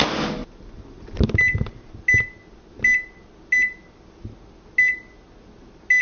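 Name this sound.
microwave oven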